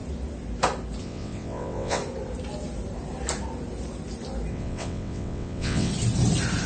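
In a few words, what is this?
water tap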